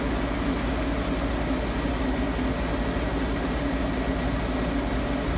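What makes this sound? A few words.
truck engine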